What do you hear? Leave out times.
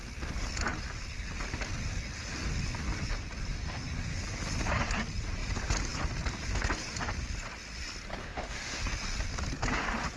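Mountain bike descending a dirt singletrack, heard from a rider-mounted action camera: a steady rush of wind on the microphone and tyre noise, broken by frequent short rattles and knocks from the bike over roots and rocks.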